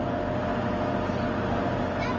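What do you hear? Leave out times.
Boat engine running at a steady drone, heard from on board with water noise.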